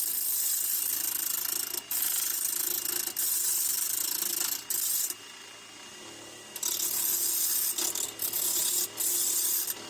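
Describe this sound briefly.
Gouge cutting the outside of a large spinning jacaranda bowl blank on a wood lathe.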